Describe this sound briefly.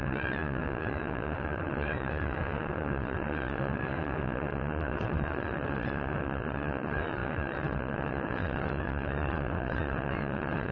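Steady roar of Niagara Falls, water pouring over the falls and churning in the gorge below.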